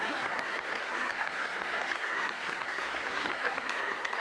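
Theatre audience applauding steadily, a dense even clapping.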